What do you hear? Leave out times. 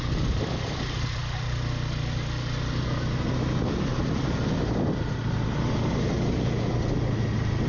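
Motor scooter engine running steadily while riding, with heavy wind rush on the microphone.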